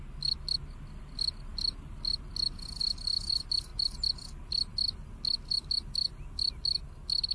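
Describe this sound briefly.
European field cricket calling.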